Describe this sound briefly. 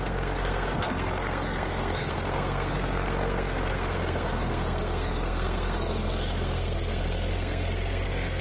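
International B275 four-cylinder diesel tractor engine running steadily and close by as the tractor works its way out of a muddy low spot.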